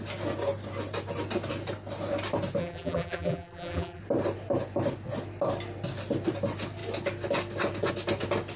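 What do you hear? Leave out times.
A spoon beating cake batter in a stainless steel mixing bowl: fast, rhythmic scraping and tapping.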